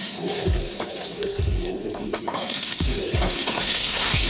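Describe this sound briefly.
Minced garlic sizzling in hot oil in a nonstick frying pan, stirred with a wooden spatula that makes light scraping clicks.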